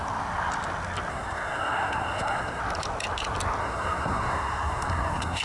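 Sharp metallic clicks of brass 7.62x25mm Tokarev cartridges being pressed one by one into a CZ 52 pistol's single-stack magazine, coming in small clusters, with the loudest click near the end. A steady background hiss runs underneath.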